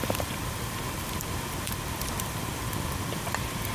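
Wood campfire crackling: a few sharp, sparse pops over a faint steady hiss, the loudest one about two seconds in.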